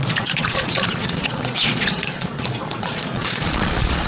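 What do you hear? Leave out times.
Wet squelching and dripping of raw tuna cubes squeezed and kneaded by hand in vinegar, an irregular scatter of small wet clicks and splats: the fish is being washed in vinegar for kinilaw.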